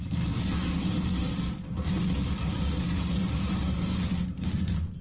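Wooden bingo balls tumbling and rattling inside a hand-cranked wire bingo cage as it is spun. The rattle stops near the end.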